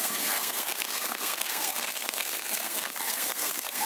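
Heavy rain falling on a street: a steady, dense hiss of drops. Children's voices are faintly heard in it, with a short shout near the end.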